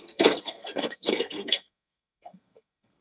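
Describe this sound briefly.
Rummaging through a bag of small items.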